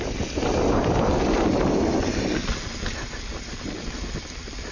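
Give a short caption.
Mountain bike riding down a wet, rocky trail: tyres hissing over wet ground while the bike knocks and rattles over rocks and roots.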